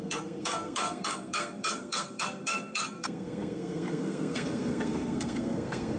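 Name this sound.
hammer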